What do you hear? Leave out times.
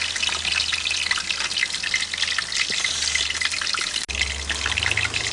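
Fish frying in hot oil in a pan.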